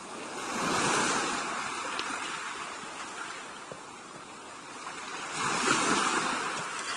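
Gentle ocean waves breaking and washing up a beach. Two swells of surf rise and fall, the first peaking just after half a second in and the next about five and a half seconds in.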